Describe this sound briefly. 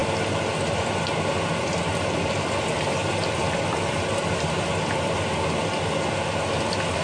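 Spoonfuls of chicken fritter batter frying in hot oil in a wok: a steady sizzle with small scattered crackles, over a steady hum.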